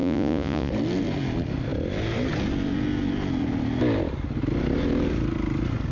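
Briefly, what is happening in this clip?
Kawasaki 450 four-stroke dirt bike engine running hard on a rough trail, revs rising and falling, picked up on board the bike.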